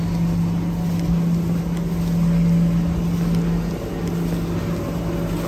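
Steady low machine hum inside a shop, with a brief dip a little past halfway.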